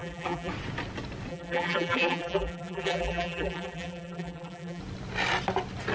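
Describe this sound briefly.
Hard plastic housing parts of a hand scanner being pulled apart and handled: irregular clacks and knocks of plastic against plastic and the bench.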